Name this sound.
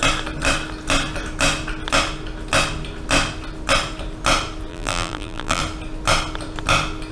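blowtorch pump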